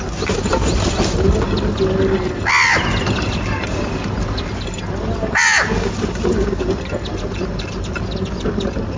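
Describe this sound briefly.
House crows cawing.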